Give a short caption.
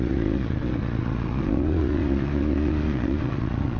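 KTM 450SXF's four-stroke single-cylinder engine running under changing throttle on a motocross track.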